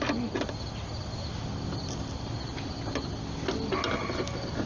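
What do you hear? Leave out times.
Pliers and the metal wiper linkage of a Dodge Dakota clicking, knocking and scraping as a plastic linkage bushing is forced and snapped onto the linkage, with irregular sharp clicks and a few short squeaks. A steady high insect drone runs underneath.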